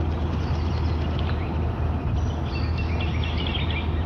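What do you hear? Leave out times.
Steady low rumble of wind on the microphone.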